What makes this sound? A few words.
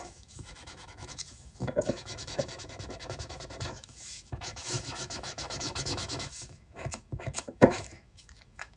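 marker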